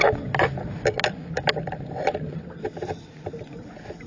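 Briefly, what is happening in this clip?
Water sloshing and gurgling.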